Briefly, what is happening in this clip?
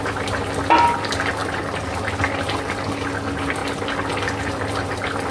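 Thin fish-and-ash-gourd curry simmering and bubbling steadily in a pan on a gas burner, with a low hum underneath. A spatula stirring the pan gives a few sharp knocks against the metal.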